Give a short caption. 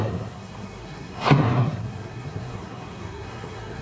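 Bajiquan stamping steps.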